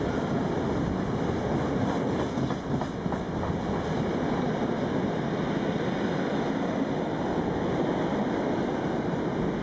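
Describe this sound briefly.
Container freight train's loaded flat wagons passing close by at speed: steady, loud noise of wheels running on the rails, with no let-up.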